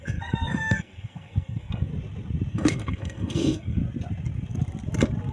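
Hand riveting of a rice cooker's galvanised sheet-metal bottom: a metal rivet clinks against the sheet as it is pushed into its hole, then a hand rivet gun is fitted and worked on it, giving a few sharp clicks.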